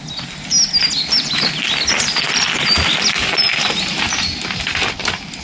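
Small birds chirping in short, high notes, with faint crackling and crunching from a mountain bike's tyres rolling down a dirt trail.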